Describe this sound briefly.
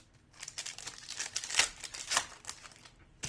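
A few light clicks of trading cards being handled.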